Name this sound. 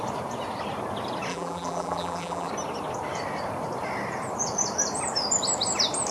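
songbird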